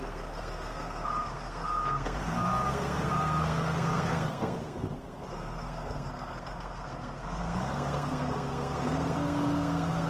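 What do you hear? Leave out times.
Caterpillar 950F Series II wheel loader's diesel engine revving up and falling back again and again as the machine is driven and manoeuvred.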